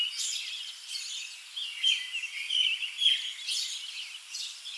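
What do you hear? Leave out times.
Birds chirping: a dense, irregular stream of short, high calls.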